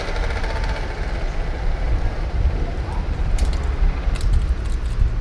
audresseles, zweitakter in enger gasse
typischer französischer zweitakter, rasant in enger gasse
fieldrecordings international: social ambiences/ listen to the people - in & outdoor nearfield recordings